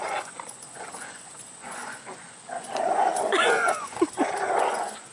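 A dog whining and yipping, with a few short high cries that rise and fall about three seconds in.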